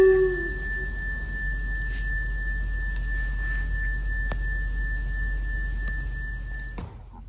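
A pipe organ's final held note of a hymn, ending about half a second in; a single thin, high, steady tone keeps sounding for about six seconds more, then cuts off suddenly.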